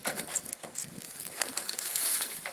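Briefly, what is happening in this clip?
Sheet-metal parts of a Poshehonka S tent stove clanking and scraping as it is handled and assembled: a run of irregular metallic clicks and knocks.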